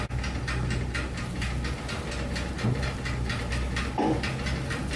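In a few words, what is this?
knife cutting pastry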